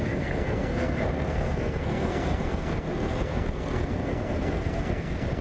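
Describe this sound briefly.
Onboard sound of a rental go-kart at speed: the small engine's note rises and falls as it accelerates and slows for corners, under a loud, steady rushing noise.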